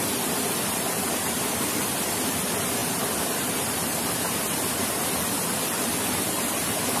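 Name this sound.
water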